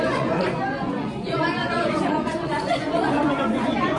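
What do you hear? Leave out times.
Many people chatting at once in a large hall with hard floors: a mix of overlapping voices, none standing out.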